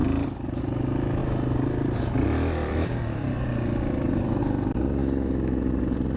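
Off-road motorcycle engine running close by at fairly steady, moderate revs as the bike rides over rough grass. The pitch briefly drops and comes back a couple of times.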